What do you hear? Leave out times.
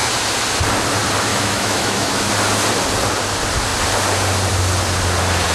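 Water from a knocked-off fire hydrant blasting straight up in a tall geyser and showering back down, a steady loud rush.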